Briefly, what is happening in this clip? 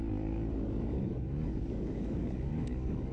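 Honda 450 motocross bike's single-cylinder four-stroke engine under hard racing use.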